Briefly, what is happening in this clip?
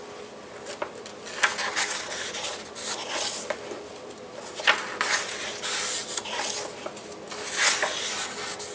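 Pages of a large picture book being opened and turned by hand: several separate bursts of paper rustling and rubbing.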